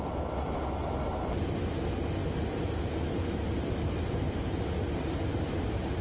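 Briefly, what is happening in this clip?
Steady low rumble of jet engines and rushing air heard from inside a KC-135 tanker in flight.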